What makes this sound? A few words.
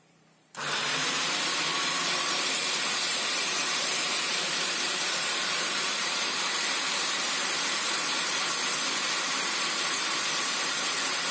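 food processor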